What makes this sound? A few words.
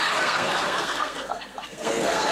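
laughter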